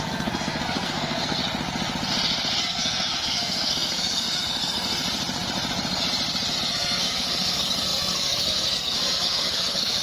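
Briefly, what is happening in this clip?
Homemade circular sawmill running steadily, its engine rumbling under the spinning blade.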